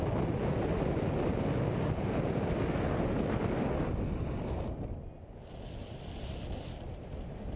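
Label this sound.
wind noise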